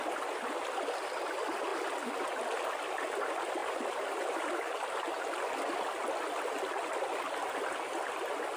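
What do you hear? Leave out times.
A shallow, rocky creek rippling over stones in a steady rush of water.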